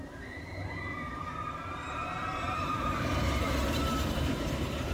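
Expedition Everest roller coaster train rushing past on its steel track, its rumble building to the loudest point about three seconds in. Riders' high, wavering screams sound above it.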